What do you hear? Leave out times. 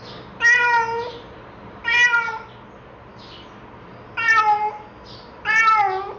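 A cat meowing over and over.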